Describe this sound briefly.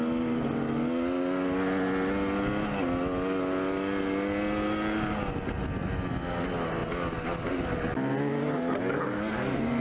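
Dirt bike engine heard close up from the rider's own bike, pulling hard through the gears: its pitch climbs, drops back at each gear change and climbs again, over and over.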